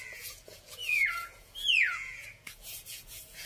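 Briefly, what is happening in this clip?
A bare hand rubs oil over an unglazed clay cooking pot to season it, making a soft, repeated rubbing.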